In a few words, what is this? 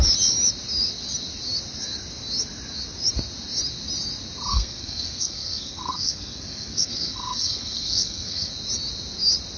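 baby birds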